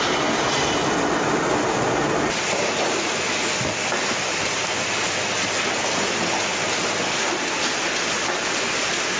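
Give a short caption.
Steady machinery noise from a factory production line with conveyors.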